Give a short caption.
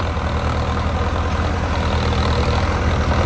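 Diesel engines of two tractors, a Mahindra Arjun Novo 605 DI and a New Holland 3630 TX, running steadily under load as they pull cultivators in four-wheel drive at a fixed throttle.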